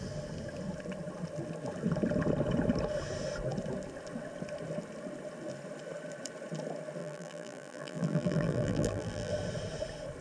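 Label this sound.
scuba regulator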